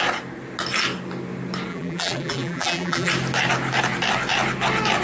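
Metal spoon stirring thin cereal porridge in a ceramic bowl, scraping and clinking against the bowl in irregular short strokes.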